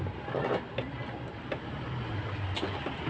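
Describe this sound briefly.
Scattered short clicks and knocks of wires and a circuit board being handled inside an opened CRT television, over a steady low background rumble.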